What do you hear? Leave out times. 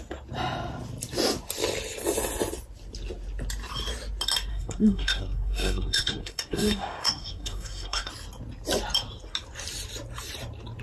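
Metal spoons and forks clinking and scraping against ceramic bowls, many separate clinks, with a few longer slurps of noodle soup in between.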